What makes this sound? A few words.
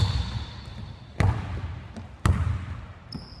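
basketball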